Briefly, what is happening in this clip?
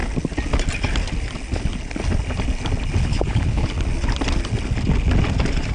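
Mountain bike clattering and rattling over rocky singletrack, many quick knocks and clicks from the bike, over a deep rumble of wind on the microphone.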